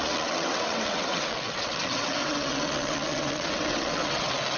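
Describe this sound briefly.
LNG-powered 1994 WhiteGMC WX-64 garbage truck's engine, its revs rising and falling over and over while the hydraulic side-loader arm works the carts. A few metallic knocks come through as it runs.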